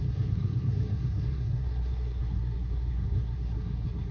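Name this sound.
car exhaust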